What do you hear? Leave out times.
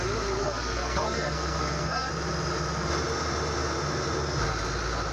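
Steady engine and road rumble of a moving bus, heard from inside the cabin, with passengers' voices in the background.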